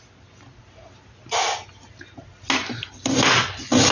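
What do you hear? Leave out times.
Kitchen knife slicing through a red onion onto the cutting surface, dicing it.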